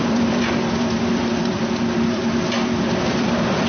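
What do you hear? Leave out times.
Dry-aged porterhouse steaks sizzling on a steakhouse broiler grill, with scattered clicks of metal tongs against the grate as the steaks are moved and turned, over a steady low hum.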